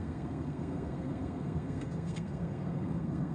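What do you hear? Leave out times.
Steady airliner cabin noise inside an Airbus A330-300: a loud low hum of jet engines and rushing air.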